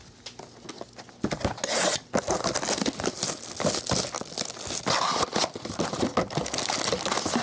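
Clear plastic wrapping crinkling and tearing as a trading-card box and its packs are handled and opened, a dense run of crackles starting about a second in and stopping near the end.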